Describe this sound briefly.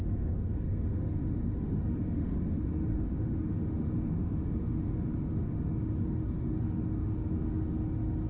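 Boeing 737 jet engines at take-off thrust, heard from inside the cabin: a loud, steady roar with a constant droning hum, as the plane leaves the runway and climbs out.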